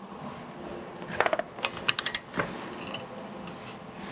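Breaker bar and socket on a steel M20 flange nut giving off a series of irregular light metallic clicks and clinks, starting about one and a half seconds in. The nut is being turned an extra 60 degrees past its 90 ft-lb torque on a corn head stalk roll shaft.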